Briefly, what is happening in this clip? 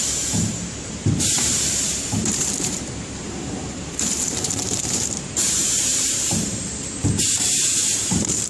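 ATM 700X horizontal flow wrapping machine running.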